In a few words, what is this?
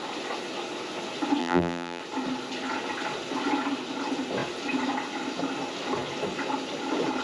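sink water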